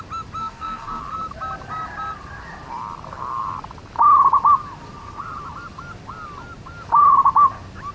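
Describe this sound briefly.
Zebra dove (perkutut) cooing.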